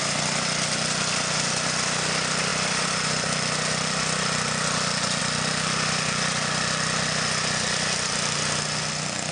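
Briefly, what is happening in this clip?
Antique Jari sickle bar mower's Briggs & Stratton engine running steadily, with the clatter of its cutter bar, while cutting through bamboo.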